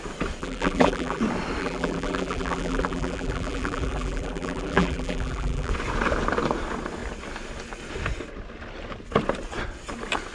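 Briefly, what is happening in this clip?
Pivot Firebird mountain bike ridden over rocky, gravelly singletrack: tyres crunching on loose stones and the bike rattling, with frequent knocks over rocks, and wind rumbling on the GoPro's microphone.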